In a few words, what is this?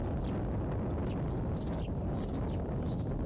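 eaglet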